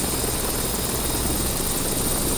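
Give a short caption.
Steady low rumble of a Boeing 777 twinjet's engines on final approach, unchanging in level, with a thin steady high tone above it.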